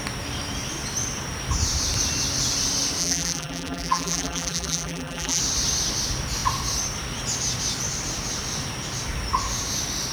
Shuishang Ln., Puli Township - In the bamboo forest edge
Birds singing, In the bamboo forest edge, Sound streams, Insects sounds
Zoom H2n MS+XY
Nantou County, Taiwan, 28 April 2016, ~09:00